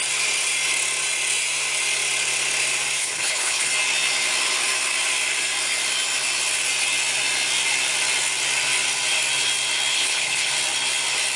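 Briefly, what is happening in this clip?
Angle grinder with a small-diameter Suhner cutoff disc, run at its highest speed, cutting the gates off a cast muller plow: a steady high grinding hiss.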